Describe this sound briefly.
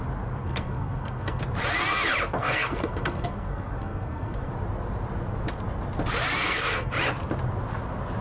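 Hand-held power drill driving screws into a vacuum cleaner's plastic housing.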